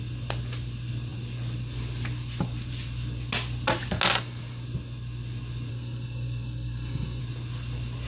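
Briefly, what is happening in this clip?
Steel scissors snipping through a stiff plastic strip.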